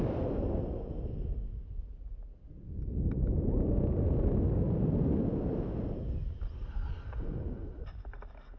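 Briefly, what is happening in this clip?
Wind buffeting an action camera's microphone in tandem paragliding flight.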